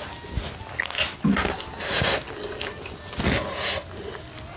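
A man chewing a mouthful of food close to the microphone, in irregular bites and chews, a few louder than the rest.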